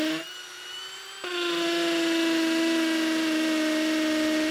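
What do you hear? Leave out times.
Ryobi P251 brushless cordless hammer drill in hammer mode, boring into a concrete block with a masonry bit, running with a steady high whine.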